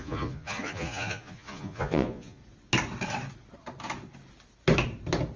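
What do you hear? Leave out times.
Spice and seasoning jars clicking and knocking as they are taken off a cabinet shelf and set down on a countertop: a string of irregular sharp knocks.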